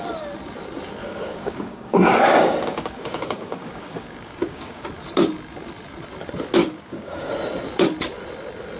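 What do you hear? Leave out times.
Tool clicking and scraping on a screw in the block of a Brocock Concept Elite air rifle as the screw is loosened.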